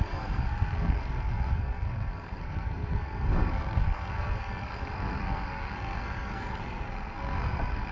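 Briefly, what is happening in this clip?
Wind buffeting the microphone, making a low, uneven rumble that swells and fades, with a steady faint electric hum underneath.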